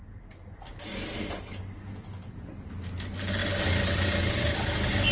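Industrial lockstitch sewing machine stitching a facing strip onto a blouse neckline: a few short, slow runs at first, then a louder, steady run from about halfway through.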